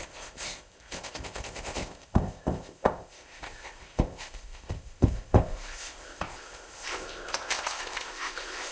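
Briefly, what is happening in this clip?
Someone cleaning up a spill: irregular rubbing and wiping with scattered knocks and clunks of things being handled.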